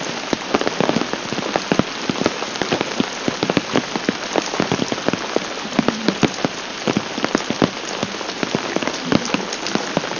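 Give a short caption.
Heavy rain falling steadily, with a dense patter of individual drops striking close by.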